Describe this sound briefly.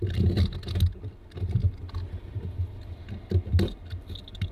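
A cut-out piece of fibreglass hull with carpet lining being worked loose and pulled out of a new porthole opening: irregular knocks, taps and scrapes as it is wiggled against the edges of the hole.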